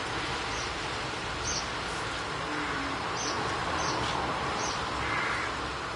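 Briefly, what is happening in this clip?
Steady outdoor background hiss.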